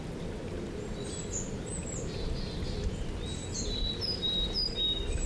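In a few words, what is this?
bird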